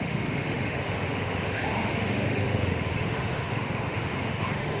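Steady low background rumble, with a few faint short high squeaks.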